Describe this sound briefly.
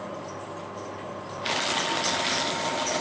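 Office paper shredder running as sheets are fed in.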